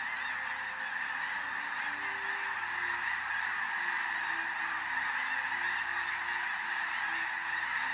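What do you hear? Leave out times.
A large flock of snow and Ross's geese calling, a chorus of honking that slowly builds.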